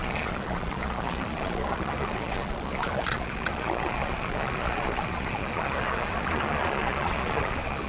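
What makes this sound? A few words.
waves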